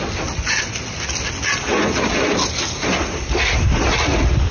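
Water from a garden hose spray nozzle splattering against a pickup truck's lower body and wheel and onto the ground, in uneven surges as the stream is swept along.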